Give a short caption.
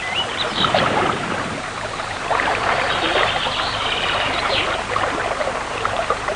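Shallow, rocky river running over stones: a steady rush of water that swells louder several times.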